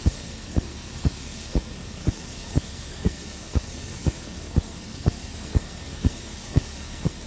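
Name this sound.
transfer noise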